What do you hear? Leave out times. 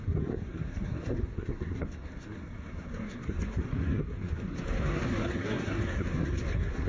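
Wind rumbling and gusting on the microphone outdoors, with clicks of camera handling.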